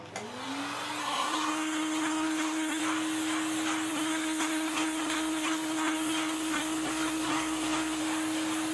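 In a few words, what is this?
vacuum cleaner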